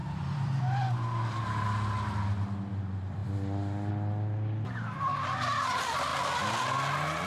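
Drift cars sliding through a corner, engines revving hard and tyres squealing. One engine's revs climb just before five seconds in, and after that a louder tyre squeal and hiss take over.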